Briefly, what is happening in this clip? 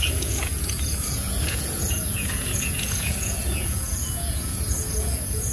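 Countryside ambience of insects and birds.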